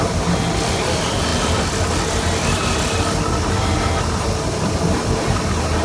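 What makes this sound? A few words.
boat engine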